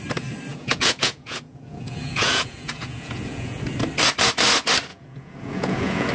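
Cordless impact wrench hammering in short bursts as it loosens scooter shock and frame bolts: three quick bursts about half a second in, a longer one a little later, then a cluster of four, the loudest, around three and a half to four and a half seconds in.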